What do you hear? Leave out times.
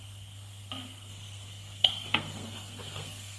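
Metal spatula scraping and knocking against the inside of a metal wok while stir-frying mustard greens with tofu and egg, in irregular strokes.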